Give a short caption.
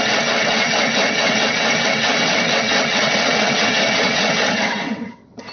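Thermomix food processor running at speed, its blades blending oranges into a puree.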